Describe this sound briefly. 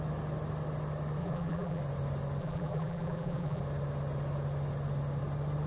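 Diesel engine of a Komatsu PC330 crawler excavator working under hydraulic load as it digs and swings, over a dump truck's idling engine.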